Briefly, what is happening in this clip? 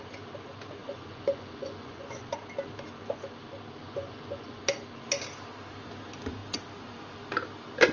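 Electric mini food chopper grinding toasted grated coconut fine.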